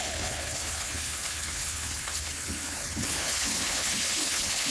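Masala of onion and ginger-garlic paste sizzling in hot oil in a wok as tomato paste goes in and is stirred with a spatula. The sizzle gets louder about three seconds in, with short scrapes of the spatula.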